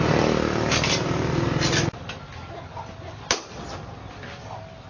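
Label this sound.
hammer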